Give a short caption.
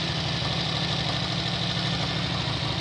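Harley-Davidson XR1000 race engine, an air-cooled V-twin, running steadily with an even beat.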